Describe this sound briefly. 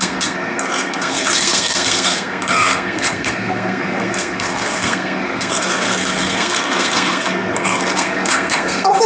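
Metal ladle scraping and stirring round a metal kadai (wok), irregular rubbing strokes against the pan. The pan holds sugar and water heating and dissolving into syrup.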